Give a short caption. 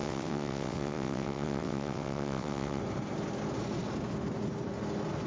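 Small tour boat's engine running steadily under way, a constant drone with several low hum tones.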